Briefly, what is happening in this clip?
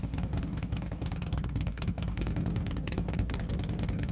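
Harley-Davidson Screamin' Eagle 103 V-twin idling through a 2-into-1 Thunderheader exhaust.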